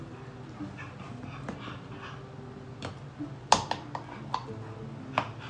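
A dog whining softly in drawn-out, steady-pitched whimpers. A few sharp clicks and taps come through as makeup items are handled; the loudest is about three and a half seconds in.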